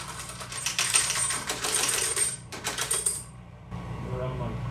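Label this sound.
coins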